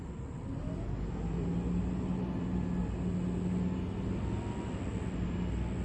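A steady low engine hum with rumble beneath it, growing louder about a second in and holding, from an unseen motor vehicle or aircraft.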